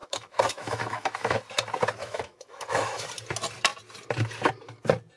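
Small objects and their packaging being handled: irregular rustling with scattered clicks and light knocks.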